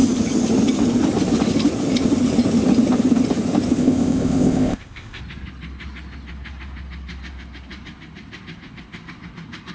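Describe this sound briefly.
Narrow-gauge steam locomotive hauling a train of wooden coaches, approaching and passing close by with a steady hiss of steam and the running of the train, growing louder as it nears.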